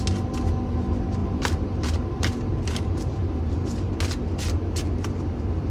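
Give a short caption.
A deck of tarot cards being shuffled by hand: irregular short snaps and flicks of the cards, over a steady low hum.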